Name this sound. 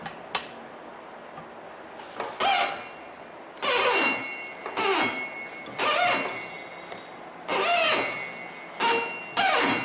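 string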